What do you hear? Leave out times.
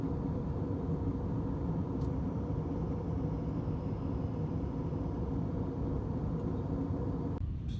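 Airliner cabin noise in flight: a steady rush of jet engine and airflow noise with a few steady hum tones.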